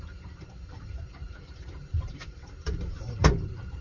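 Steady low rumble with a few sharp knocks, the loudest about three and a half seconds in.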